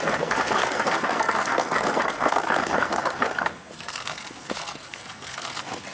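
Crowd applauding, then cut off abruptly about three and a half seconds in, followed by quieter outdoor background with scattered light clicks.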